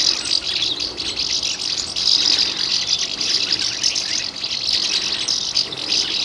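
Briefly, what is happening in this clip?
A flock of house martins twittering: many high, dry chirrups overlapping in a dense chatter that swells and thins out in waves several times.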